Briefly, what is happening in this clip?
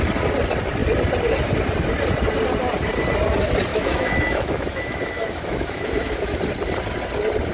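Forklift engines running steadily in a training yard.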